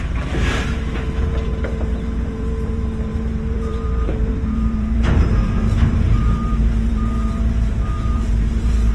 Maribor, Tezno, Ledina - scrapyard II
just curious how it sounds with another microphone
(SD702, AT BP4025)
Maribor, Slovenia, 28 May 2012, 13:45